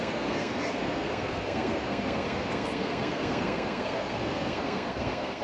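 River water rushing: a steady, even hiss of flowing water.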